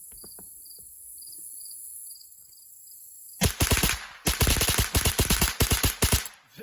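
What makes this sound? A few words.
rifle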